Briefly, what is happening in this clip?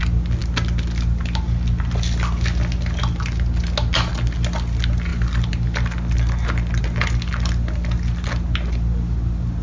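Lathered hands rubbing and turning a Tone cocoa butter bar soap.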